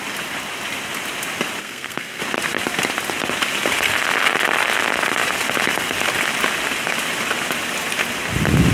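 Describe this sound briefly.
Steady rain with scattered sharp drip ticks.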